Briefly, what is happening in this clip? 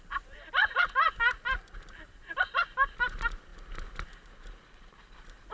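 High-pitched laughter in quick runs of syllables, four bursts with short pauses between.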